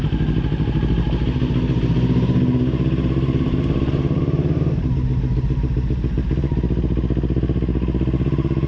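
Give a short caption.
Kawasaki Ninja 400's parallel-twin engine running under way.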